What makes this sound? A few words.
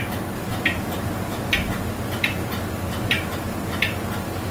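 ticking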